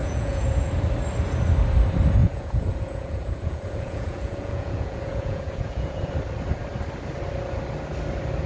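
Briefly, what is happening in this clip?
Steady low rumble of outdoor background noise with a constant mid-pitched hum running under it. The rumble swells and dips unevenly.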